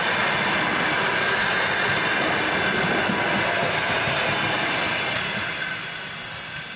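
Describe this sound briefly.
Soviet L-class steam locomotive L-3055 approaching and passing at speed with a passenger train.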